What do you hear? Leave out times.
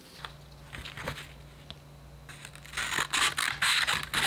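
Hand-sanding a road bike caliper brake arm with sandpaper.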